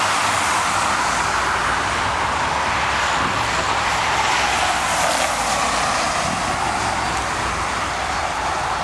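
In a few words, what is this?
machinery noise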